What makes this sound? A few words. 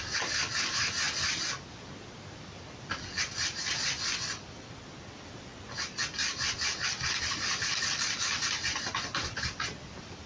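paintbrush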